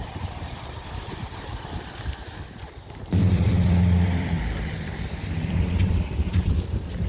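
Street traffic with wind on the microphone; just under three and a half seconds in, a nearby vehicle's engine comes in loud with a steady low hum and keeps running.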